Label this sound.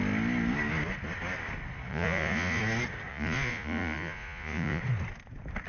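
dirt bike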